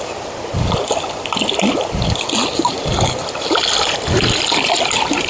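Soft, irregular splashes and gurgles of shallow river water, with a few low knocks scattered through.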